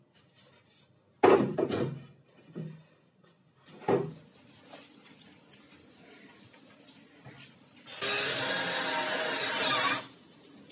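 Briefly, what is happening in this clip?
A wooden fence strip scraped and shuffled across a laminated particleboard table top, with several sharp wooden knocks as it is set down and bumped.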